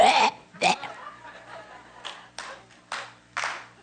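A woman's two short throaty vocal sounds in the first second, a mock retch like someone trying to spit up during a deliverance prayer. After that only low room noise with a few faint, soft sounds.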